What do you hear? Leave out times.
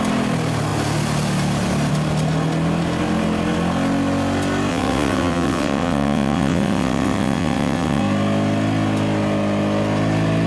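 Side-by-side UTV engine running as the machine drives a rough dirt trail, its pitch dropping and rising several times as the throttle is eased off and opened again.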